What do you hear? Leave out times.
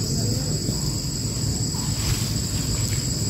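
Steady high-pitched drone of forest insects, with a thin, higher steady tone above it, over a low rumble; a few faint short chirps come and go.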